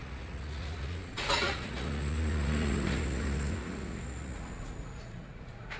Dazhi Road, Taipei City - Drink Shops
Drink Shops
Binaural recordings
Zoom H4n+ Soundman OKM II
16 February 2014, 18:31